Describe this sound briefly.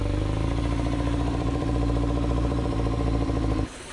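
2015 Jeep Patriot's four-cylinder engine running with its faulty throttle body being set open by hand.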